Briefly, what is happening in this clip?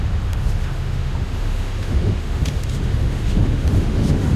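Wind buffeting the microphone.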